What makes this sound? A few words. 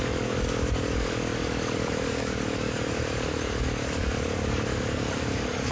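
siren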